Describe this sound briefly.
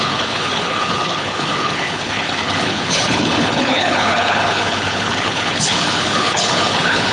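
Automatic case packing machine running.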